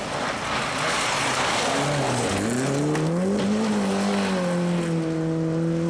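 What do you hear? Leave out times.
Volvo 240 rally car sliding through a gravel corner at speed, its tyres spraying gravel in a dense hiss.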